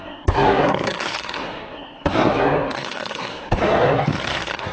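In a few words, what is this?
firework cake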